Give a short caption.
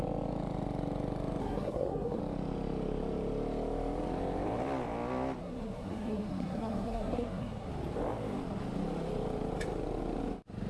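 Motorcycle engine running under way, its note wavering up and down with the throttle.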